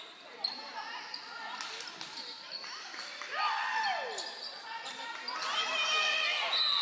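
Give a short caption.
Basketball game in an echoing gym: a ball bouncing on the hardwood floor, with players' and spectators' voices calling out.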